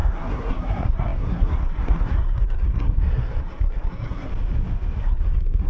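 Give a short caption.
City street noise with wind rumbling on the microphone.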